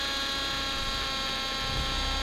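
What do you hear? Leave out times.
Thunder Tiger Raptor 50 Titan RC helicopter's nitro glow engine and rotors in flight, heard close up from a camera mounted on the helicopter: a loud, steady, high-pitched whine with many overtones.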